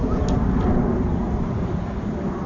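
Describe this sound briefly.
Wind buffeting the microphone as a low, unsteady rumble.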